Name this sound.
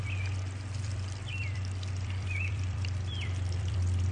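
running water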